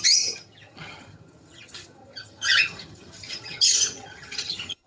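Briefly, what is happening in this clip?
Cage birds calling in a colony room: short, high chirps and squawks in scattered bursts, with brief quiet gaps between them.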